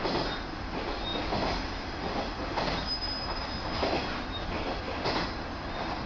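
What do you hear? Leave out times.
Diesel railcar (JR KiHa 110 series) heard from inside the passenger cabin while running: a steady low rumble of engine and wheels, with frequent irregular clacks from the wheels on the track.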